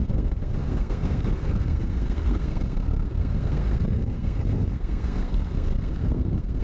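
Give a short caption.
Kawasaki Ninja motorcycle cruising at steady speed: engine running under the steady rush of wind over the helmet-mounted microphone.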